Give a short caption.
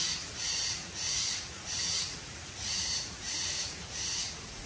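Sun conure calls.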